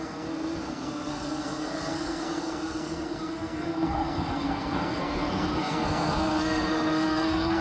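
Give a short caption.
A pack of Rotax Max 125cc two-stroke kart engines racing at high revs, a steady drone that wavers in pitch.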